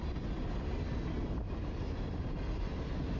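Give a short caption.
Freight cars of a long mixed freight train rolling past close by: a steady rumble and clickety-clack of steel wheels over the rail joints.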